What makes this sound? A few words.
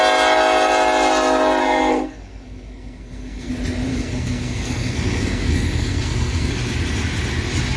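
train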